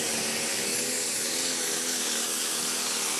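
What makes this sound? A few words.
tractor engine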